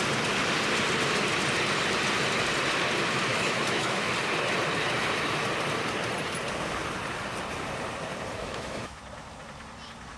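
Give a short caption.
Miniature railway passenger train passing close by, its carriage wheels running on the rails.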